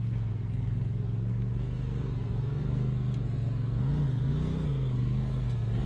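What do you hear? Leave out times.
Side-by-side UTV engine running steadily at low revs, with small rises and falls in pitch as it crawls over a rocky trail.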